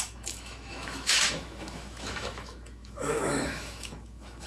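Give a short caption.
Small metal clicks and taps of a hand tool on a chainsaw carburetor as its metering side is opened up.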